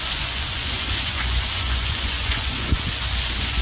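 Chicken pieces, zucchini and yellow squash sizzling on a hot Blackstone flat-top griddle: a steady high hiss, with a single short thump about three seconds in.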